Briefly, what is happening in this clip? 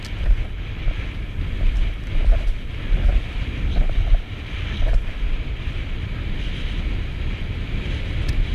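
Wind buffeting a helmet camera's microphone during a fast downhill mountain-bike descent, with the rumble and rattle of the bike's tyres and frame over dirt and rocks.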